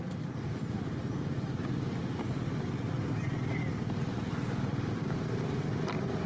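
Steady low background rumble outdoors, with a faint high chirp about three and a half seconds in. Near the end come a few sharp clicks and a brief high squeak.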